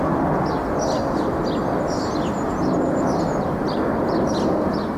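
Small birds chirping in short, high calls, two or three a second, over a steady low rumble of outdoor background noise.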